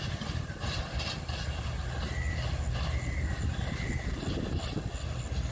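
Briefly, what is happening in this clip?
Low, steady rumble of a diesel passenger train's engine as it approaches slowly, with a few short high chirps over it.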